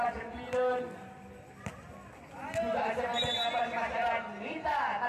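A man talking over the game, with one sharp smack of the volleyball about one and a half seconds in.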